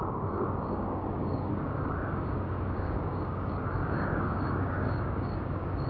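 Distant city traffic hum: a steady wash of noise that swells and eases every second or two, with faint short high chirps repeating irregularly above it.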